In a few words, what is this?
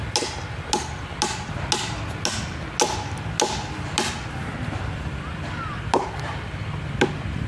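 hatchet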